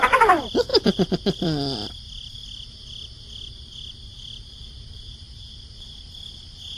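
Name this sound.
animal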